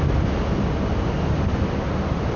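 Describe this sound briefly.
Pusher tug's diesel engine running with a steady low rumble as it pushes a loaded barge, mixed with wind noise on the microphone.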